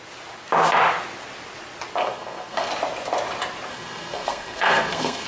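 Metal clinks and rattles of zinc-plated bolts being handled and set into an outboard water pump housing. There are two loud clatters, one about half a second in and one near the end, with lighter clicks between them.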